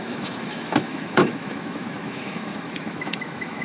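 Two clicks as the car is unlocked with its key fob, a small one about a second in and a sharp, loud one about one and a half seconds in, from the 2014 Subaru Outback's power door locks.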